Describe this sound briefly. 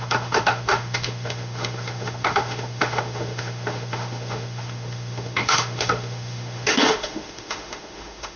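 Scattered small clicks, taps and rustling of hands working electrical wires and hand tools (wire strippers, pliers) at a wiring board.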